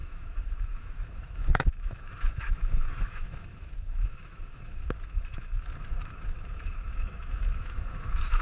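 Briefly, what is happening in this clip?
Mountain bike rattling down a dirt trail: a steady rumble of tyres and wind on the microphone, broken by several sharp knocks as the bike hits bumps.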